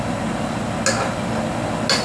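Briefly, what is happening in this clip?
Metal spoon and fork clinking against a cooking pot at irregular intervals while tossing rice noodles and vegetables, over a steady low hum.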